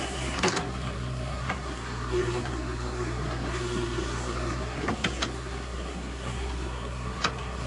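JCB 3DX backhoe loader's diesel engine running steadily under working load with a steady whine, while the backhoe digs and swings; several sharp metallic knocks from the bucket and boom linkage break through it.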